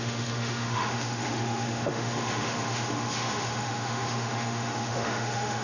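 Steady hum and rushing hiss of commercial kitchen machinery, with a thin whine through the middle. A long knife cuts through a bigeye tuna's flesh and bones, with a small sharp knock about one and a half seconds in.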